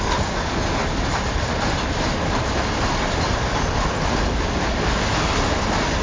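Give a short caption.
Freight train departing.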